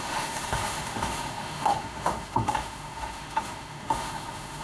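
Vegetables sizzling in a frying pan on the stove, with a handful of light, sharp clinks and knocks of a utensil against the cookware starting about two seconds in.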